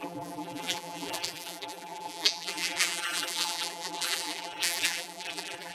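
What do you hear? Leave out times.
Close-up wet mouth sounds of fingers being licked clean.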